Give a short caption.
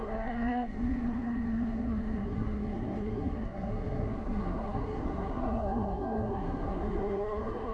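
Yamaha R6 inline-four with an SC Project aftermarket exhaust, under way. Its revs climb and drop sharply at gear changes several times, fall away as the throttle eases.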